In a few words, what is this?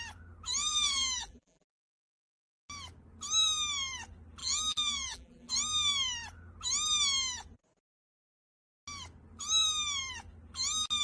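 cat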